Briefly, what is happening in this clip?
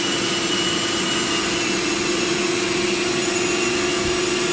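Rotovac rotary carpet extractor running over carpet: a steady rush of suction with a constant hum and a few high whines that drift slightly in pitch.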